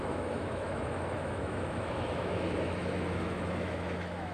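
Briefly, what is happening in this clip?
Cathay Pacific Airbus A340 climbing out after takeoff, its four jet engines giving a steady rumble that slowly fades as it departs.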